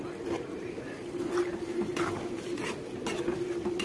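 A few scattered light knocks and scrapes of a steel spoon in a kadai of mango pieces cooking in oil, as stirring begins near the end, over a faint steady hum.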